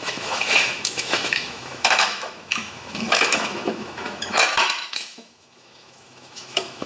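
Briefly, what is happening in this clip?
Scattered metal clinks and knocks of hand tools being handled and set down: a spark plug socket and ratchet and an in-line spark tester.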